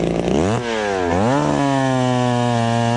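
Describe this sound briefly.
Two-stroke chainsaw revving up and down again and again while it cuts through branches.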